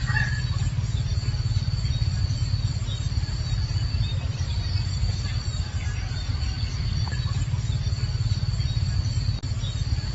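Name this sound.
rooster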